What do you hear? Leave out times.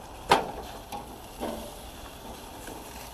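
Scattered clicks and clacks of a utensil against metal grill grates and a plate as grilled chicken pieces are lifted off the grill and plated, over a faint hiss.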